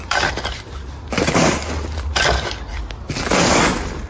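Spade scooping and tipping loose soil onto a foil-covered tray in an earth cooking pit, burying it. A sharp knock comes just after the start, then three rushes of earth landing, about a second apart.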